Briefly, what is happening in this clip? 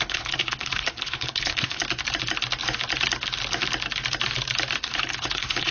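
Fnatic Rush G1 mechanical keyboard with clicky Cherry MX Blue switches and no O-rings, typed on. Each key gives a sharp click and bottoms out.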